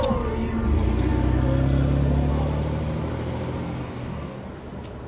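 A Ford sedan driving away: its engine and road noise swell briefly, then fade steadily as it moves off.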